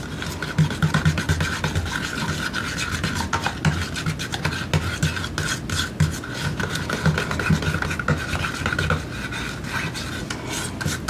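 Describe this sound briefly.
A metal knife stirring and scraping thick paint around a small plastic cup.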